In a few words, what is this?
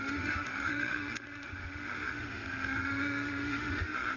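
ATV engine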